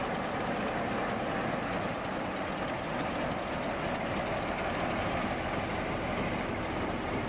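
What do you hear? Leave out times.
Class 47 diesel locomotive's Sulzer engine running as it hauls a train of coaches past and away, with the wheels of the coaches rolling steadily on the track.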